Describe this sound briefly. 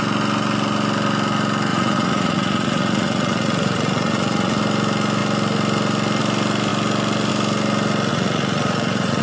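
A small engine running steadily at an even speed, with no change in pitch.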